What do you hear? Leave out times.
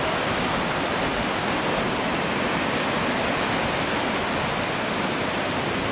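Steady rush of ocean surf and wind on the microphone.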